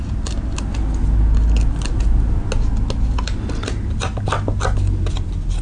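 Light, scattered clicks and ticks of hands handling die-cut cardstock pieces and foam dimensionals on a craft desk, with a few sharper clicks about four to five seconds in.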